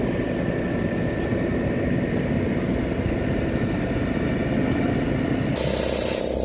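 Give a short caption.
Steady hum of an idling engine or machinery, with a faint steady whine over a low rumble.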